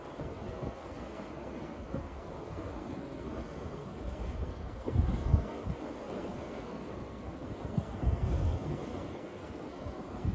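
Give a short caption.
Choppy lake waves breaking and washing over a rocky, pebbly shore.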